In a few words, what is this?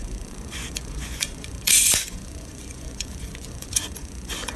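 camera shutter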